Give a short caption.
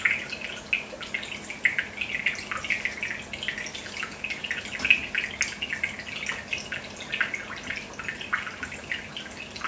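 Aquarium water bubbling: air bubbles breaking at the surface in a steady patter of small pops and trickles, with a faint steady hum underneath.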